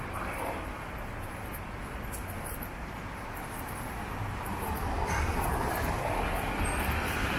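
City street traffic: a steady rumble of motor vehicles, with engine noise from a vehicle growing louder about halfway through.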